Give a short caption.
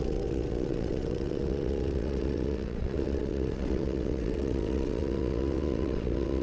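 Go-kart engine running hard from on board the kart, its pitch rising and falling with the throttle through the corners.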